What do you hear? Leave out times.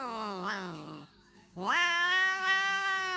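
Cat yowling in two long, drawn-out calls.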